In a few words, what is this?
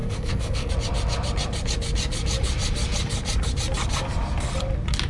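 hand file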